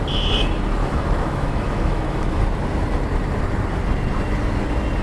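Motorcycle running in traffic with wind rushing over the microphone, a steady low rumble. A short high-pitched beep, like a horn, sounds about half a second in.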